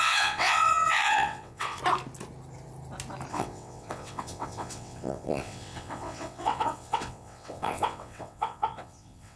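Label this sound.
rooster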